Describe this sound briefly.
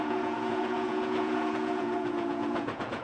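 Steam locomotive No. 142 blowing its whistle, several notes at once, in long blasts over the noise of its working exhaust.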